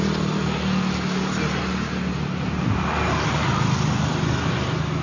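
A vehicle engine running at a steady hum, with a broad rushing noise over it.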